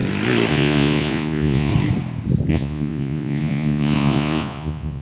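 A motorcycle engine running, its revs wavering up and down, in two stretches with a brief drop near the middle.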